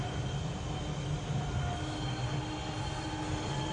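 New York City Subway train running through a tunnel, heard from inside the car at the front window: a steady rumble of wheels on rail with a thin whine held at a few steady pitches above it.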